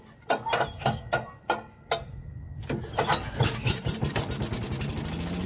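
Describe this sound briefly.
Small single-cylinder engine of a Yard-Man leaf vacuum/mulcher, primed with starting fluid and pull-started.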